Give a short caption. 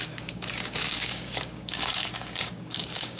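Aluminum foil crinkling and crackling irregularly as its sides are rolled up and crimped by hand into a makeshift pan.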